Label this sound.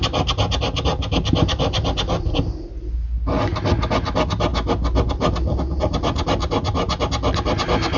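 scratchcard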